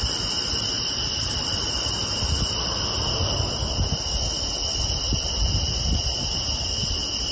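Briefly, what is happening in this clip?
A steady chorus of crickets and other night insects, buzzing at several high pitches at once on a summer night.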